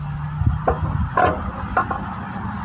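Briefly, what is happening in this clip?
Wrench working at the hub of a McCauley propeller, giving a few scattered metal clicks and knocks.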